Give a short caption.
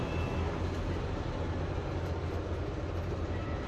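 Bristol VR double-decker's Leyland 501 six-cylinder diesel heard from inside the bus while it is driven, with a steady low drone. A whine rises as the engine pulls and drops back at each gear change, several times over.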